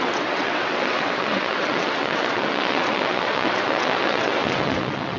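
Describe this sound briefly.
Steady wind and sea surf breaking on a rocky shore.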